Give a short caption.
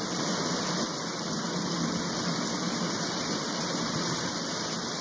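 Steady rain, an even, unbroken hiss that holds the same level throughout.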